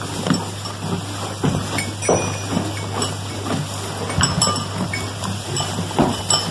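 Goats feeding at a wooden hay rack: hay rustling and irregular clicks and knocks as they pull at it, a few sharper knocks standing out.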